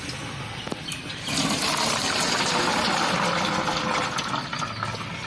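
Hot cooking water pouring and splashing out of a large pot into a perforated metal colander as boiled lung pieces are drained, building up about one and a half seconds in and tailing off near the end. A single sharp knock about half a second in.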